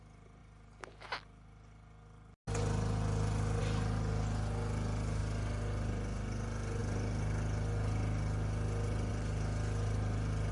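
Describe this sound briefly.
A boat's outboard motor running steadily, heard from on board as a loud, even, low drone.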